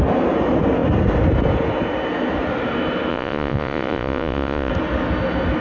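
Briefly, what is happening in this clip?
Boeing 767 airliner's jet engines running, heard from a distance as a steady rumble, with wind buffeting the microphone.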